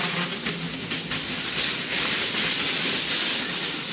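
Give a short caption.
San Francisco cable car running along its track, heard from aboard: a steady rattling rumble of wheels on rails.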